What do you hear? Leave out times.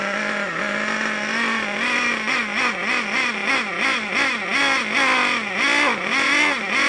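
Glow-fuel nitro engine of a Hot Bodies Lightning GT radio-controlled car running.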